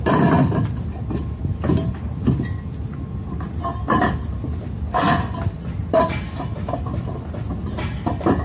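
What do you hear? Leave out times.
Hollow clay bricks clacking and knocking against each other as they are unloaded by hand and stacked, in irregular sharp knocks with several louder ones scattered through.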